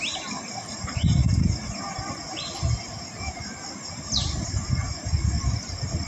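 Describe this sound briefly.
Village hillside ambience.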